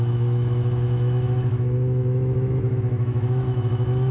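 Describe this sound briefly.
Snowmobile's two-stroke engine running steadily at a low, even speed while towing a tube on a rope.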